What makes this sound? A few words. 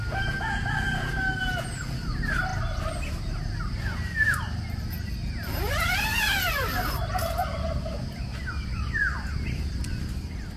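rooster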